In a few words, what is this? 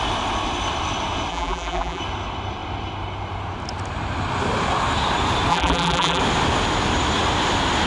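high-speed train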